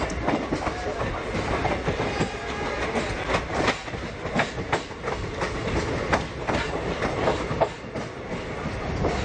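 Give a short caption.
Moving passenger train heard from an open coach door.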